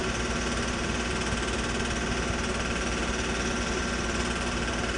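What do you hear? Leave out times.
Home movie projector running: a steady mechanical whirr with a constant hum and hiss, unchanging throughout.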